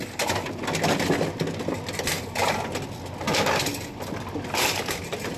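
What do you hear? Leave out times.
Half-scale bowling pinsetter cycling.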